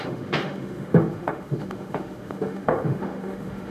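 A series of irregular knocks and thumps, about seven in all, the loudest about a second in, over a steady low hum.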